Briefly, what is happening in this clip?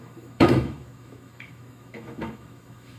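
A few knocks and clatters of things being handled at the stove.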